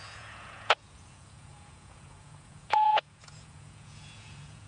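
Railway radio on a scanner: a hiss that ends in a squelch click about a second in, then a single short beep around three seconds in. A low steady rumble from the freight train rolling past runs underneath.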